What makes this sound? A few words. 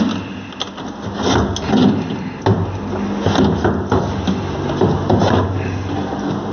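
refrigerator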